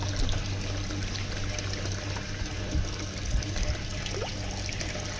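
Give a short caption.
Water running from a garden hose into a plastic tub of water, a steady pouring splash, over a steady low hum.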